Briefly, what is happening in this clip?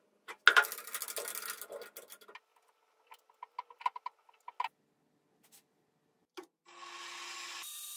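Metal clatter and scraping as a steel block is set in a machine vise.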